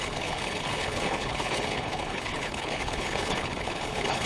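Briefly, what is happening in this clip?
Heavy thunderstorm rain and wind, a steady dense rush heard from inside an RV.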